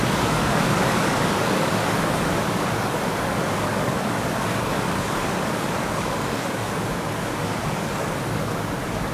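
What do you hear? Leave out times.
Steady, even hiss of background noise with no distinct events; the grooming foxes make no sound that stands out.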